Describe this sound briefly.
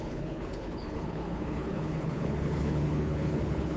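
Volvo B10B bus's mid-mounted six-cylinder diesel engine heard from inside the saloon as the bus pulls away and accelerates.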